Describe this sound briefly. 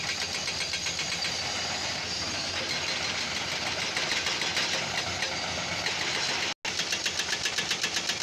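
Diesel engines of heavy earthmoving machines running steadily.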